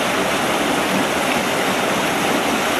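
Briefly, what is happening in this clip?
Creek water running over rocks: a steady, even rush.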